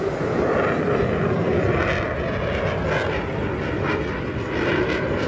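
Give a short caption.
Fighter jet flying past.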